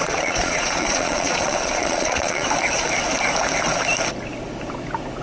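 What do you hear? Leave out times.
Water trickling.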